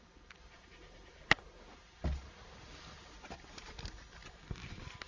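A sharp click a little under one and a half seconds in, a low bump just after, then scattered light clicks and rustling: handling noise as a hand-held camcorder is moved and turned around.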